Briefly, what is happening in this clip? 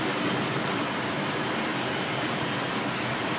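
Stationary steam engines running, a beam engine among them: a steady, even mechanical running noise with no clear beat, with brief louder hissy moments.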